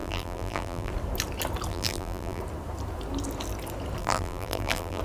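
A person chewing a mouthful of chicken satay close to the microphone, with irregular wet clicks and smacks from the mouth.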